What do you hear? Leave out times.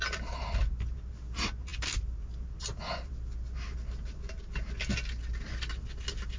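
Hard plastic RC car parts and small metal screws being handled and fitted by hand, with a hex driver turning screws into the chassis.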